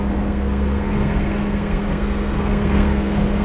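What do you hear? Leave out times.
Off-road vehicle's engine running at a steady speed with a constant low hum and rumble, plus a few short knocks and rattles as it drives over rough trail.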